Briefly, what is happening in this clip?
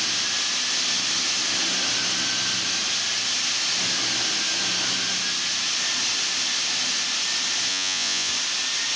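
Stand-mounted diamond core drill running steadily, its electric motor whining while the water-fed core bit grinds through a concrete floor slab. The whine wavers and sags slightly in pitch as the bit is fed under load, over a dense grinding hiss.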